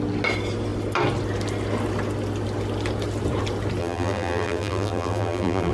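Wooden spoon stirring spinach into a pot of creamy chicken soup, the liquid sloshing. Two sharp knocks come about half a second and just over half a second in, the second louder.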